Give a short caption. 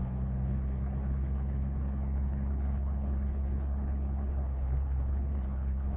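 Triumph Rocket 3's 2,458 cc inline-three engine and exhaust under way, running steadily at cruising revs.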